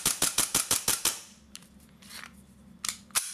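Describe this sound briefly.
WE M&P 9 gas blowback airsoft pistol firing, each shot cycling the slide. Single shots come first.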